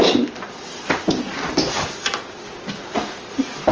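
Handling noises from objects on a tabletop: a sharp knock at the start, then scattered light clicks and taps.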